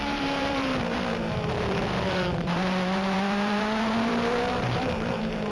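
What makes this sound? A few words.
race car engine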